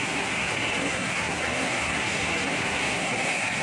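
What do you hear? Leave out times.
MSRTC bus's diesel engine running under way, heard from inside the driver's cabin, with road noise and an occasional knock or rattle from the bodywork.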